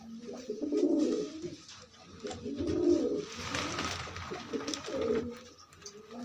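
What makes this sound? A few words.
pigeon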